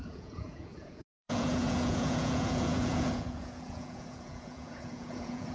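Idling vehicle engine with a steady hum, broken by a brief dropout about a second in; for about two seconds after it a louder rushing noise covers the engine, then settles.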